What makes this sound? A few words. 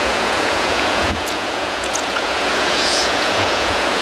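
ambient noise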